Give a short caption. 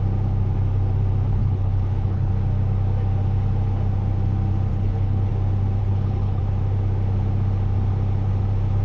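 Cessna 172's piston engine and propeller heard from inside the cockpit in cruise flight: a loud, steady low drone that holds an even pitch throughout.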